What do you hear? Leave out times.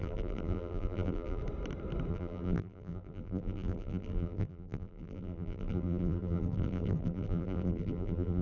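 Bicycle riding over snow on lake ice: the knobby tyres roll with a steady hum, the bike rattles with many small clicks, and wind rumbles on the microphone.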